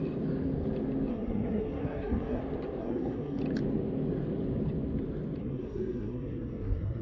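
Steady low drone of a boat's engine, an even hum with a low rumble underneath and some wind on the microphone.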